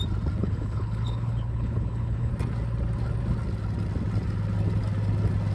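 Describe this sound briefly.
Heavy diesel engines of a JCB backhoe and Tata 2518 tipper trucks running with a steady low hum.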